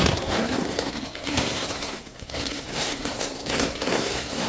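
Thin clear plastic sleeve crinkling and rustling as it is pulled off a rolled canvas, with a brief lull a little past halfway.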